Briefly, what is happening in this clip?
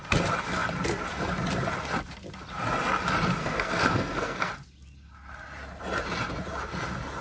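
Hand-cranked metal meat grinder turning steadily, its auger crushing soft persimmon fruit through the cutting plate with a wet, scraping churn.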